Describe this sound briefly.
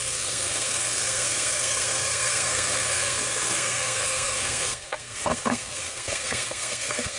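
Dry long-grain rice sizzling in hot oil in a pot, a steady hiss as it starts to toast.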